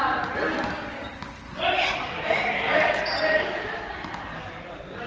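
Juggling balls being caught and dropping with soft thuds on a sports-hall floor, in an echoing hall, mixed with men's voices talking.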